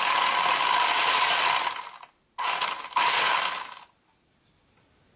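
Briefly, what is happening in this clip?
WLToys 144001 RC buggy's brushed electric motor and 4WD drivetrain spinning the wheels in the air in five throttle bursts.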